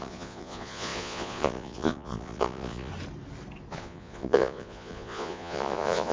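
Cardboard box being opened by hand and the paper inside handled: uneven rustling and scraping, with a few light knocks and ticks.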